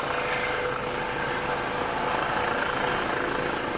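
Air-ambulance helicopter flying close by: a steady rotor and turbine drone with a constant whine.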